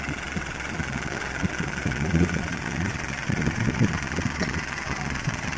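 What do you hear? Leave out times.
Heavy diesel engine idling steadily.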